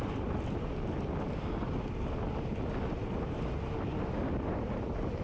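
Steady wind rumble buffeting the microphone of a bicycle-mounted camera as the bike rides along a paved road.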